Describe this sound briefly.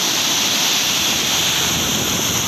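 Rough sea surf breaking on a sandy beach in a steady, continuous wash of waves, with wind buffeting the microphone.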